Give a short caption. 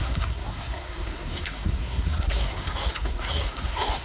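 Wind buffeting the microphone, a faint, uneven low rumble, with a few scattered small clicks.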